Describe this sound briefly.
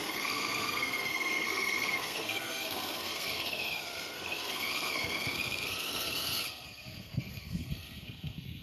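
Axial SCX10 II RC crawler's electric motor and gears whining, the pitch rising and falling as it drives.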